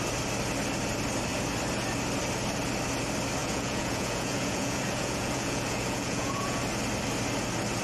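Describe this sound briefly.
Mazda CX-9 engine idling steadily, a constant hum, while the car is hooked up to AC manifold gauges for a refrigerant charge.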